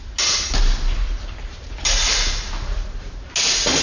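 Steel longsword blades clashing three times, about a second and a half apart, each a sharp clang that rings on; a dull thud follows just after the first clash.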